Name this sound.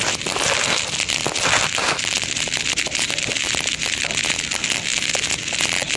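rustling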